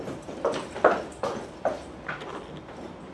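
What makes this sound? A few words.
footsteps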